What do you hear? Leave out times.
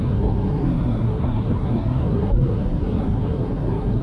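A car driving along a paved road: a steady low rumble of engine and tyre noise.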